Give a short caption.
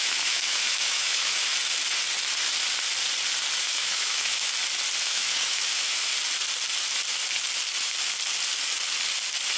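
A steady, even hiss that holds at one level throughout, with no pitch or rhythm, of the sizzling or rain-like kind.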